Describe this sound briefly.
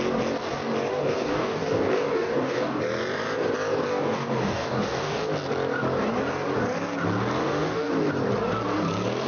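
Pickup truck engines revving up and down again and again while spinning donuts, with the rear tyres squealing and skidding on the pavement in a burnout.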